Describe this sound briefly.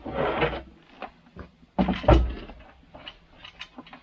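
A chainsaw being freed from a bench vise and lifted off a wooden workbench.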